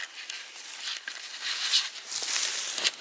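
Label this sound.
dry grass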